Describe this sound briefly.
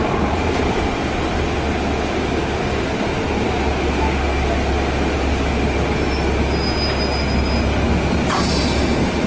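Inside a 2012 NABI 40-SFW transit bus on the move, heard from the rear seats: its rear-mounted Cummins ISL9 diesel running under steady cabin and road noise, with a thin steady whine.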